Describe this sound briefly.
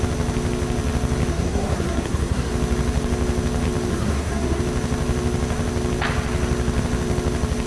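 Steady low hum and rumble, the running noise of an old camcorder's motor and tape.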